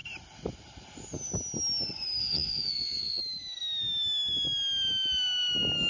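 A homemade whistle-to-salute ground firework (a 'screaming demon') screaming: after a brief noise at the start, a loud whistle sets in and its pitch falls steadily for about six and a half seconds, with a crackle underneath. The whistle stops abruptly at the end, the point where the salute's report follows.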